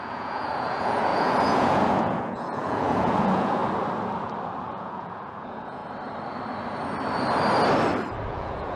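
Skoda Enyaq RS iV electric SUV driving past twice, about two seconds in and again near the end. Tyre and wind rush swells and fades with no engine note, under a faint high whine. The second pass cuts off suddenly.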